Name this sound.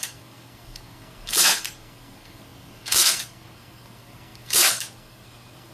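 airsoft revolver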